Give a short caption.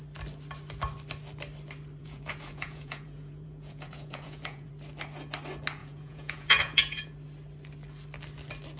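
Knife slicing through a baked semolina cake in a glass dish: many small scrapes and ticks as the blade cuts and touches the glass.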